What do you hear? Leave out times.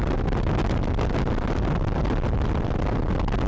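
Loud, steady wind rush buffeting a helmet-mounted microphone on a motorcycle at road speed, with engine and road noise blended into it.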